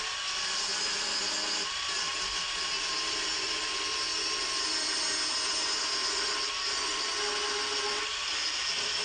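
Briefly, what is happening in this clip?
Angle grinder grinding a spring-steel kukri blade cut from an old leaf spring: a steady grinding hiss with a motor whine that wavers slightly as the disc is pressed into the steel.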